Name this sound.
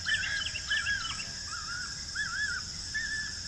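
coyote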